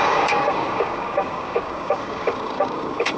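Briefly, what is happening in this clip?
Road and engine noise inside a moving vehicle's cab.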